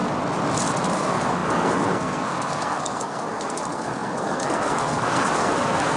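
Strong desert wind blowing through a sandstorm, a dense steady rushing noise that swells a little near the end.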